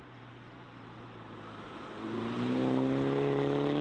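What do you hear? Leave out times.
MINI Cooper John Cooper Works with its turbocharged four-cylinder engine accelerating past.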